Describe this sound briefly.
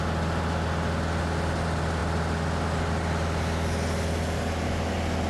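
Light touring aircraft's engine and propeller droning steadily in cruise, heard inside the cabin as a loud, even low hum.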